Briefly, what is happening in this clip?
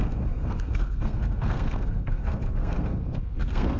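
Downhill mountain bike ridden fast over rough trail, filmed from a camera on the saddle: a dense, rapid clatter of knocks and rattles from the bike over a steady low rumble.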